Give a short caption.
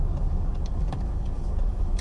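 A car's engine and road noise heard from inside the cabin while driving, a steady low rumble with a few light clicks and rattles scattered through it.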